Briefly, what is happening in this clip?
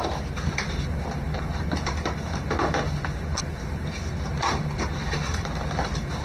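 Irregular rustling and clicking of cardboard boxes and paper packaging being handled.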